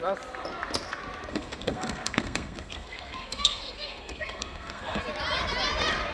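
Futsal ball being kicked and bouncing on an indoor court, sharp strikes echoing in a large hall, with players' voices calling out around them.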